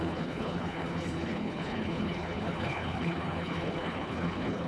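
Intermodal freight train's container wagons rolling past at steady speed, a continuous rumble of steel wheels on the rails.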